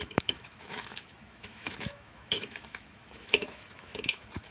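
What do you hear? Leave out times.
Serrated kitchen tongs clicking and scraping against a glass baking dish as a fried banana fritter is turned and pressed into granulated sugar: irregular light clicks and scrapes.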